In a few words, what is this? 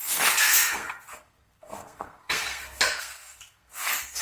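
handling noise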